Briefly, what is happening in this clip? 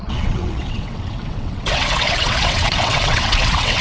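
Water from a tiered garden fountain splashing and trickling into its basin.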